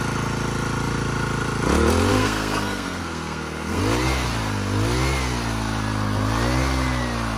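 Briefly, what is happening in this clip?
43cc four-stroke engine of a Makita EH043 brush cutter, not yet tuned, running: steady idle.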